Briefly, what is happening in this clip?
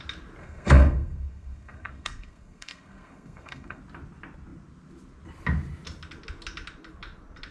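Metal clunks and clicks from a metal lathe's tailstock and live centre being set up by hand: the tailstock slid along the bed, its handwheel and locking levers worked.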